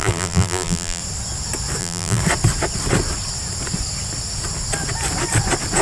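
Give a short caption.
Corrugated cardboard flap being pierced and torn open to make a hole.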